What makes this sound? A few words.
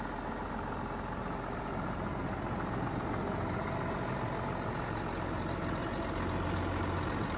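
tractor engine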